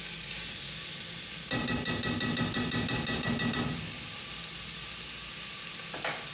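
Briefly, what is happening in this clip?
Chicken drumsticks sizzling steadily as they sear in an aluminium pressure-cooker pot while being stirred.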